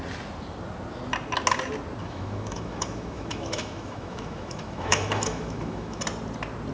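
Light, irregular metal clicks and clinks from a spark plug socket on an extension bar as it is turned by hand in the plug well, threading a new spark plug in. There are small clusters of clicks about a second in and about four and a half seconds in.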